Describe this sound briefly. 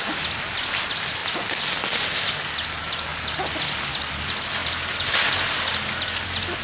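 Peanut plants being pulled up by hand: leaves rustling, with a few sharp snaps as the roots come out of the soil, over a steady high-pitched buzz.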